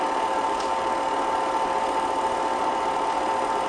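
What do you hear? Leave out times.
Steady mechanical whirr with a constant hum that does not change through the picture cuts, typical of a film projector running under old silent film footage.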